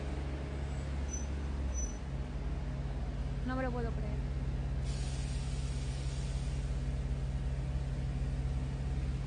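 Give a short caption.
Heavy diesel machinery running steadily on a construction site, a low drone.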